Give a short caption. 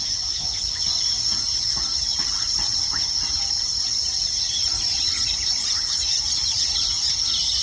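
Steady, high-pitched chorus of insects.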